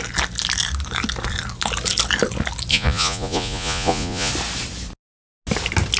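Close-miked mouth sounds of eating edible oblate starch film: the thin film crinkling and crackling with wet lip and tongue clicks, many small irregular ticks. The sound cuts to dead silence for about half a second a little past four and a half seconds in, then the clicks resume.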